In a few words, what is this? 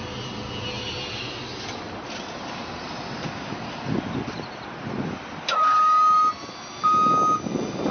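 backup alarm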